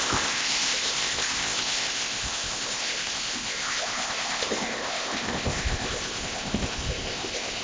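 Small waterfall spilling over a rock face onto stones and into the stream below: a steady hiss of falling and running water. Some low rumble joins in during the last couple of seconds.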